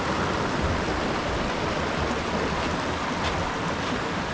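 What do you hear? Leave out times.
Creek water flowing, a steady rushing.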